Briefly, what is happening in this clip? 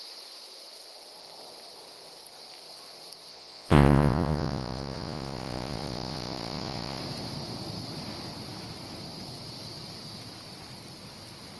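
Steady hiss.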